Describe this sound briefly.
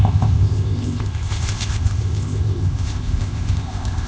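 Domestic pigeon cooing.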